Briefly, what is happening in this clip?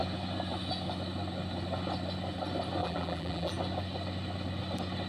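Komatsu hydraulic excavator's diesel engine running at a steady pitch as the machine tracks away, growing slightly fainter.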